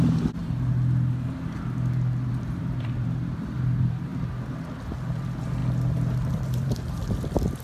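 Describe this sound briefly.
Boat engine droning at a low, steady pitch, pulsing slightly in strength.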